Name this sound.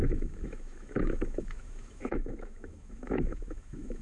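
water lapping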